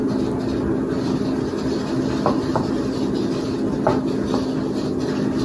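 Chopsticks clicking lightly against ceramic bowls four times, in two pairs, while a shrimp is dipped in beaten egg and coated in a dry powder, over a steady low hum.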